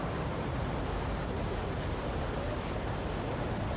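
Steady wash of ocean surf and wind at a beach: a constant noise with no single wave crash standing out.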